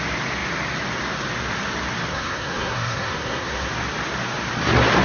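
Heavy tropical rain hissing steadily, then a sudden loud thunderclap about four and a half seconds in that rumbles away: lightning striking close by.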